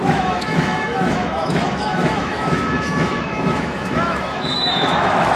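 A basketball bouncing repeatedly on a hardwood court as it is dribbled, amid unclear voices and the noise of a large arena hall.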